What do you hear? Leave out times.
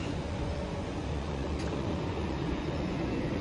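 London Northwestern Railway Class 350 Desiro electric multiple unit moving along the platform: a steady rumble of wheels on rail.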